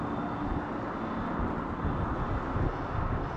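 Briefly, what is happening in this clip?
Steady road and traffic noise from a ride on city streets.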